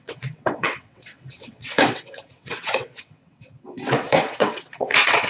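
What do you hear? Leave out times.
Wrappers of Upper Deck hockey card packs being torn open and crinkled.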